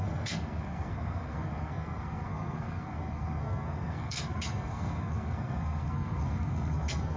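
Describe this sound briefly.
Tram running on street track, heard from on board: a steady low rumble of wheels and traction motors.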